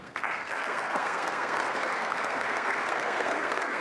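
Audience applauding steadily in an auditorium, starting about half a second in after a brief knock.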